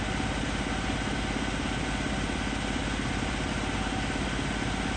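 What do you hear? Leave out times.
Steady drone of an aircraft in flight, heard inside the cockpit: engine noise and rushing air, with a few constant hums running through it.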